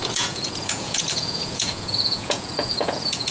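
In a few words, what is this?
ratchet wrench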